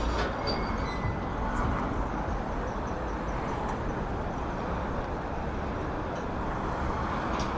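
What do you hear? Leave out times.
Road traffic on a busy multi-lane street: a steady rumble of engines and tyres that swells a few times as vehicles pass close by.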